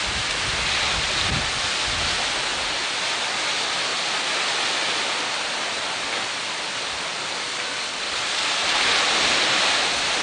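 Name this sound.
ocean surf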